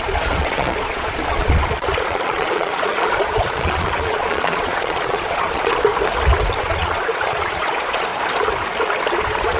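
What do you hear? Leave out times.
A rocky creek running steadily, with a continuous high tone above the rush of the water. A few faint light knocks come as sticks are laid onto the fire.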